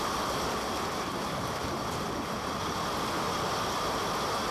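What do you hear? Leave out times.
Steady, even rumble and hiss of vehicle noise, running unchanged throughout.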